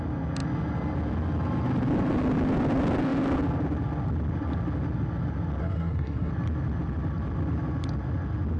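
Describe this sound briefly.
Car driving at speed on a banked oval, heard through a bumper-mounted camera: steady engine, tyre and wind noise.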